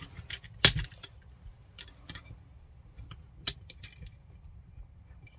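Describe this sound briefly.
Small metal parts and a hand tool clicking and tapping against a Wolverine MTW airsoft rifle's lower receiver while a pin and trigger spring are worked into place. The sharp clicks are scattered.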